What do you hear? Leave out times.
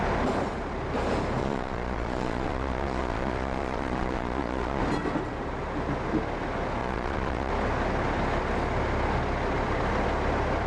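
Busy city street traffic: buses and cars running alongside Hong Kong's double-deck electric trams on street tracks, a steady din of engines and road noise.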